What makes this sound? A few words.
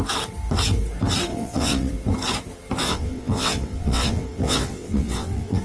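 scraping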